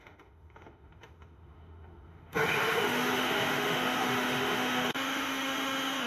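Kenwood food processor motor starts suddenly about two and a half seconds in and runs steadily with a whine, blending ginger and garlic into paste, then is switched off near the end and winds down with falling pitch. Before it starts, a few light clicks of the plastic bowl and lid being handled.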